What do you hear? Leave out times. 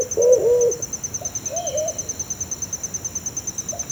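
Forest pigeons cooing.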